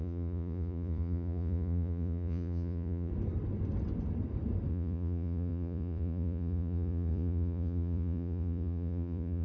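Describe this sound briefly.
Steady low cabin rumble inside an Airbus A321neo airliner taxiing, heard from a window seat over the wing.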